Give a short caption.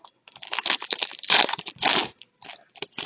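Foil trading-card pack wrappers being torn open and crinkled by hand, in three spells of crackling with short pauses between.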